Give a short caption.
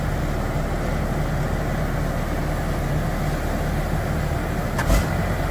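A tracked rice combine harvester's engine running steadily.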